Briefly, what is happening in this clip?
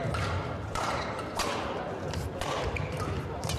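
Badminton rackets striking a shuttlecock.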